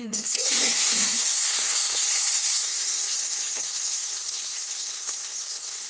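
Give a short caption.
Chopped onions hitting hot oil in a steel pan.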